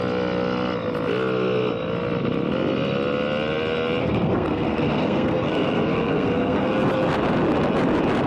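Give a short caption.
Pit bike engine running under load.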